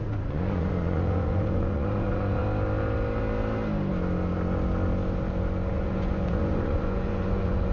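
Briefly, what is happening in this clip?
Yamaha MT15's 155 cc single-cylinder engine running under way.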